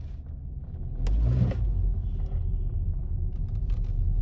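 Low rumble of a moving car heard from inside the cabin, growing louder about a second in with a sharp click and a short rush of noise, then holding steady.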